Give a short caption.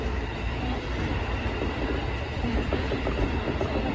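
Ome Line electric train running at speed through tunnels, heard from inside the front car. There is a steady low rumble of wheels on rail, with scattered sharp wheel clicks over the track.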